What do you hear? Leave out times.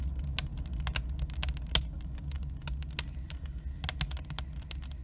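Crackling wood fire.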